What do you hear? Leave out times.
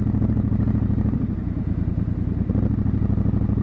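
Triumph Scrambler 1200 XC's 1200 cc parallel-twin engine idling.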